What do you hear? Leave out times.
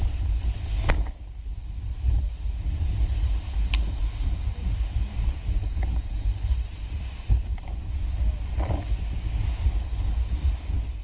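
Whitewater rushing around a raft running rapids, with a heavy low rumble of wind buffeting on the raft-mounted camera's microphone and a few sharp splashes.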